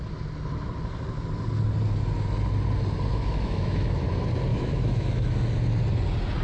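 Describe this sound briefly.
Truck approaching and pulling up, its diesel engine and road noise growing steadily louder.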